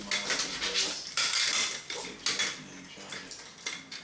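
Irregular sharp crinkles and clicks as a miniature schnauzer jumps and paws at a foil birthday balloon, the thin metallic foil rustling when struck and the dog's claws clicking on a wooden floor, loudest about one and a half seconds in.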